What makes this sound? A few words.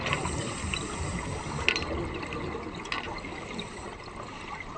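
scuba bubbles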